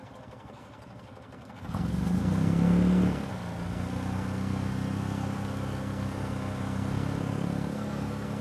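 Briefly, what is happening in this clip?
Golf cart engine running steadily under the load of a towed sprayer.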